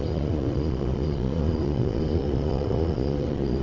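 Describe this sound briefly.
Night ambience.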